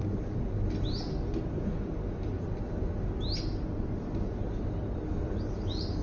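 Caged canary giving three short, high chirps spaced about two and a half seconds apart, each a quick curved note, over steady low room noise.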